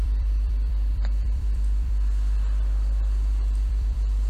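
Steady low electrical hum with a faint hiss, picked up by the recording microphone. There is a faint click about a second in.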